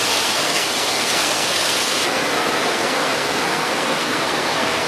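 Steady rushing background noise with no distinct events, the ambience of an outdoor shipyard. It loses some of its high hiss about two seconds in.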